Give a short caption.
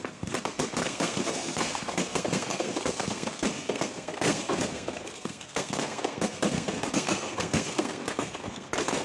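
Fireworks going off in a dense, continuous barrage of rapid bangs and crackles, letting up briefly a few times.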